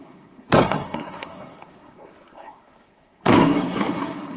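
Two aerial shell bursts from a consumer firework cake, one about a second in and one near the end. Each is a sharp bang whose echo fades away over about a second.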